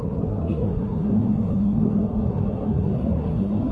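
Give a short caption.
A motor vehicle engine running close by, holding a steady pitch after a short rise.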